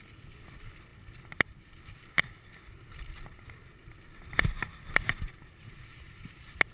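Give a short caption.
Mountain bike riding down a dirt trail: a steady rumble of tyres and wind on the bike-mounted camera's microphone, broken by frequent sharp rattles and clacks of the bike over bumps.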